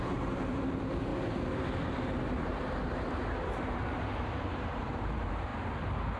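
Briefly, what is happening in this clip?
Busy road traffic: a steady wash of engines and tyre noise.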